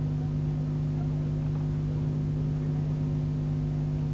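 Steady low electrical mains hum with faint hiss, from an old television broadcast recording; no ball is struck.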